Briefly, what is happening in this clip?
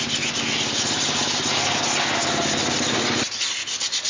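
Sandpaper rubbing back and forth over a motorcycle frame, wet-sanding the old paint off the tubes in a run of short edited stretches.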